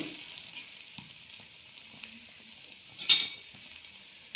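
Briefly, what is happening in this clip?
Egg-soaked bread toast sizzling in oil in an aluminium frying pan.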